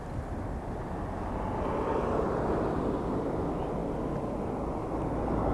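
Road traffic passing on a paving-stone street: tyre and engine noise of cars and a small van swells about one and a half seconds in and again, louder, near the end as the van comes close, over a steady rumble of wind on the microphone.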